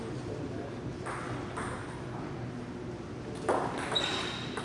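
Table tennis ball clicking off paddles and table: two separate hits, then a quicker run of strokes as a rally starts about three and a half seconds in.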